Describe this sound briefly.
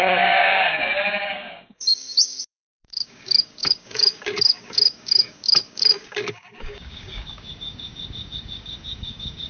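A string of farm-animal and insect sounds.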